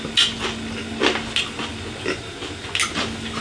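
Chewing of crunchy rolled tortilla chips (Takis Fuego): faint, irregular crunches every second or so.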